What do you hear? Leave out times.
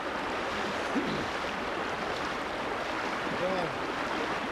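Shallow creek running over rocks close to the microphone, with wading footsteps splashing through the water.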